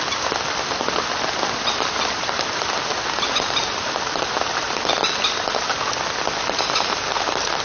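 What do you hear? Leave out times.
Rain falling on a pond: a steady patter of countless drops hitting the water.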